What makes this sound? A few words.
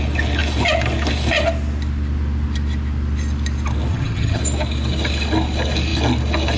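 piston ring file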